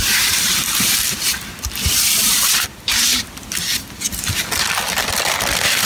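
Tissue paper rustling and crinkling under hands smoothing it down onto glued cardstock, in several swishes with short pauses, turning to a denser crackle about four and a half seconds in.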